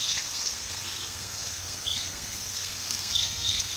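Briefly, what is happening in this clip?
Continuous high-pitched chirping from small animals, many short chirps coming in quick runs.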